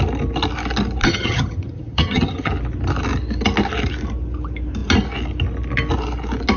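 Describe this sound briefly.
Metal serving spoon stirring milk and oil in a glass mixing bowl, clinking and scraping against the glass in quick irregular ticks, a few of them louder.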